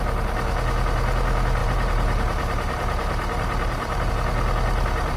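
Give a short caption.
Kawasaki Ninja 250's parallel-twin engine idling steadily, with no revving.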